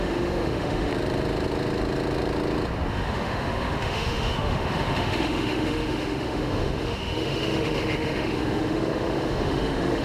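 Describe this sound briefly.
Go-kart engine heard from the driver's seat, running hard on the straights, its note breaking and shifting several times as the driver lifts off and gets back on the throttle for corners, over a steady low rumble.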